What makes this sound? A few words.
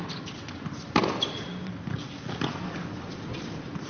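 tennis rally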